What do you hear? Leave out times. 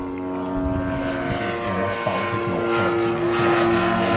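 Propeller-driven radio-controlled model airplanes flying past.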